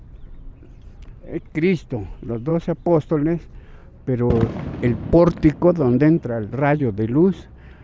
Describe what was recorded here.
Cholula, Couvent de l'Archange Gabriel, En déambulant dans le jardin, rencontre impromptue avec Isaac.